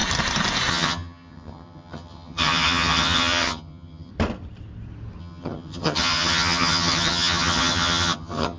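Power drill with a step drill bit boring out a hole in a steel leaf-spring shackle perch to 5/8 inch, running in three bursts with pauses between. A few short metal clinks near the end as a bolt is fitted through the enlarged hole.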